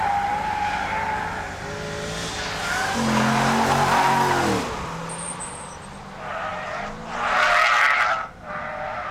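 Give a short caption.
Car tyres squealing through hard cornering, over the engine revving up and down as it is driven at the limit.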